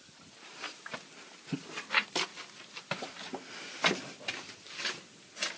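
Irregular footsteps scuffing and crunching on a gritty floor, sparse at first and more frequent and louder from about one and a half seconds in.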